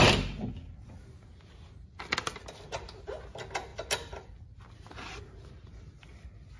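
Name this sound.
cordless power tool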